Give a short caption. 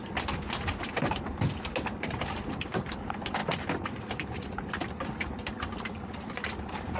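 Irregular knocks and clatter of lobster pots and their frames being handled and shifted on a small boat.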